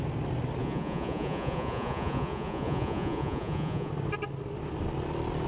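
Motorcycle engine running steadily at cruising speed, heard from on board, with road and traffic noise. A short vehicle horn toot about four seconds in.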